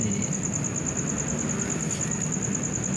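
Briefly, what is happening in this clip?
Steady high-pitched chirring of crickets at night, with a few short sharp clicks.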